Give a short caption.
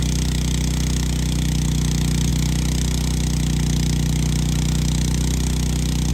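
A loud, steady machine hum at a fixed pitch that does not change.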